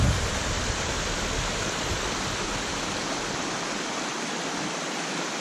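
A small stream splashing down over rocks in a steep gully: a steady rush of running water.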